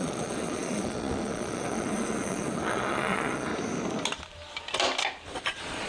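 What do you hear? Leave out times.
Farrier's hand tools working the sole of a shod horse hoof.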